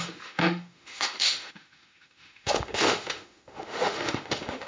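Two sharp plastic clicks from a spray bottle about a second in. Then a black workbench mat is unrolled and spread out, with a loud flap and slap near three seconds in and rustling and scraping after it.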